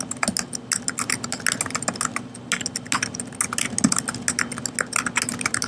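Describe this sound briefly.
Typing on a computer keyboard.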